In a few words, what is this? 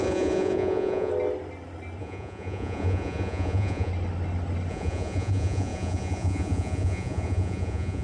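train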